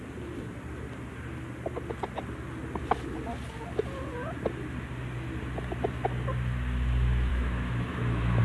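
Brahma chickens clucking in short, scattered notes while they forage. A low rumble builds in the second half and becomes the loudest sound near the end.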